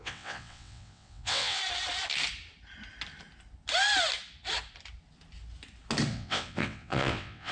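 A cordless power driver runs in small bolts in two short bursts, the second spinning up and back down, followed by a run of sharp metallic clicks and knocks from hand tools.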